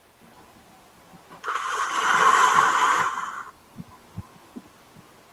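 A person breathing out near a microphone: one soft, breathy hiss that swells and fades over about two seconds.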